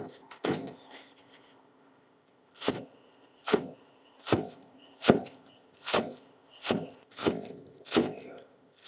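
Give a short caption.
Chinese cleaver slicing napa cabbage on a wooden cutting board.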